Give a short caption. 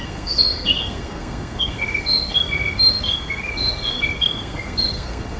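A small songbird singing clear whistled notes over a faint steady background hiss.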